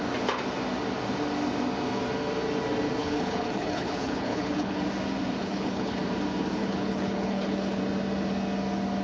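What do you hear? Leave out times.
Steady mechanical hum of a running 1971 Mattison 20 x 72 hydraulic reciprocating surface grinder.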